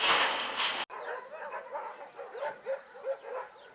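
A tipping dump truck pours a load of soil, a loud rush over the engine's low hum, which cuts off about a second in. Then many kennelled dogs bark, quick overlapping barks several a second.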